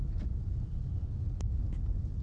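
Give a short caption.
Steady low rumble of road and engine noise inside a front-wheel-drive car driving slowly on a plowed, snow-covered road.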